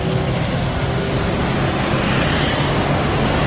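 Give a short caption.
Steady road traffic of motorbikes and cars passing on a wet highway.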